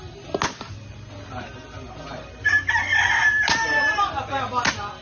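Machete chopping through fish on a wooden chopping block: three sharp chops, about half a second in, near 3.7 seconds and near the end. A rooster crows for about two seconds in the middle, between the chops.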